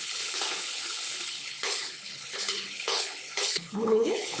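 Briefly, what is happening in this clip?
Chopped onions sizzling as they drop into hot oil in a pressure cooker, with a steady frying hiss.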